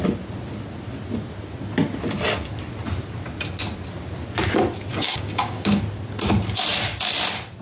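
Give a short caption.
Metal clinks and knocks of a minibike's exhaust pipe being handled and fitted.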